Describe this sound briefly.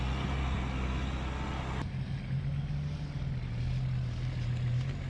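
Nissan Patrol GR off-roader's engine working hard, its revs rising and falling in steps as it drives over rough terrain.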